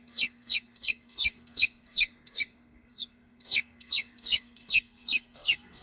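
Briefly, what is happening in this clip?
A baby chicken chick peeping loudly and continuously.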